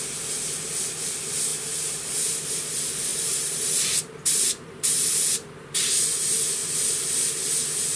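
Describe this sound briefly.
Gaahleri Ace airbrush hissing as it sprays a fine line of paint, turned down for detail work.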